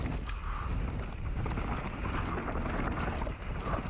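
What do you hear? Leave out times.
Wind rushing over the camera microphone at speed, with a mountain bike's knobby tyres rumbling over a dirt and root trail and the bike rattling and knocking over the bumps of a fast downhill descent.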